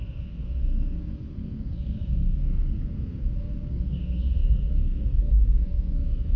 the sounscape caught on a fence with contact microphones
Georgioupoli, Greece, 3 May 2019